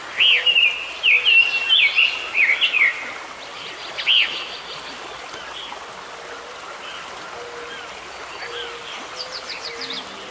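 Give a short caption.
A songbird singing outdoors: short phrases of quick down-slurred whistles and trills, repeated several times with pauses between them, over a steady background hiss.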